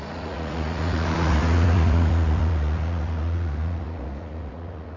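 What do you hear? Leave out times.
A 1964 Morris Mini 850 with an 848 cc A-series four-cylinder engine and a larger-bore exhaust drives past.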